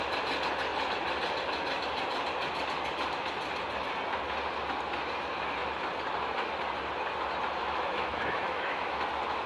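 Miniature steam train's passenger cars rolling past over a steel truss bridge, wheels clattering steadily on the rails.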